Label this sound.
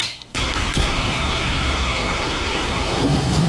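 knocking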